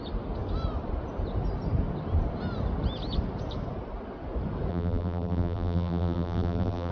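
Birds calling repeatedly with short, arching calls, several in the first half and faint ones again near the end. They sound over a steady low rush of wind and surf, which is the loudest thing throughout.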